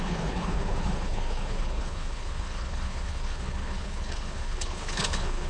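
Car heard from inside the cabin, a steady low engine and road rumble as it rolls slowly up to a toll booth. A few short clicks sound about four and a half seconds in.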